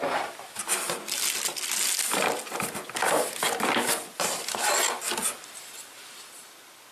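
Clear plastic packaging crinkling and rustling in a cardboard box as a hand reaches in and handles the wrapped unit, in irregular bursts that stop about five and a half seconds in.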